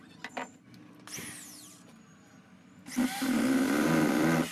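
Power drill running in two bursts after a couple of light clicks: a short run about a second in that winds down in pitch, then a longer, louder run of about a second and a half starting around three seconds in.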